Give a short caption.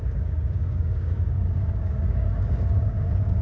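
Truck engine running with road noise while driving slowly on a dirt road: a steady low drone.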